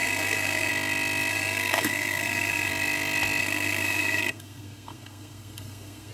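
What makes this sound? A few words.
coffee machine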